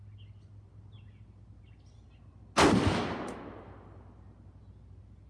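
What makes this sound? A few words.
rifle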